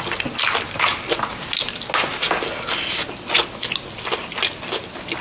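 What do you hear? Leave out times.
A person chewing and biting crunchy food, with many short sharp clicks of chopsticks and a spoon against bowls and dishes scattered throughout.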